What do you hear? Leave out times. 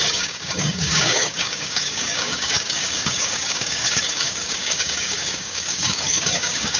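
Self-shielded flux-cored arc welding with 5/64-inch Lincoln NR-305 wire.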